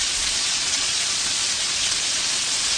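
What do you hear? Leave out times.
Shrimp wrapped in thin-sliced pork sizzling steadily on a tabletop grill plate, with a few faint pops.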